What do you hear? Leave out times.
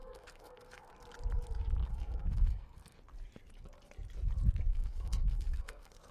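Dog chewing raw food close to the microphone: wet smacking and many clicks of teeth.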